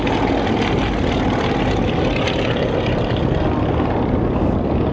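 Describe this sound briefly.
Propeller-driven aircraft engine droning steadily overhead, its pitch sliding a little as it passes.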